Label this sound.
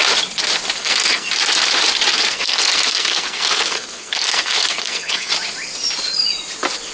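plastic sheet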